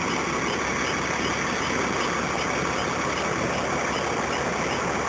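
Truck engine running steadily at idle, a low, even drone.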